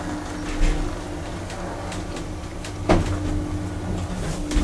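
Elevator car travelling downward: a steady low hum from the lift's drive with one constant tone, and a few short thumps about half a second in, midway, and near the end.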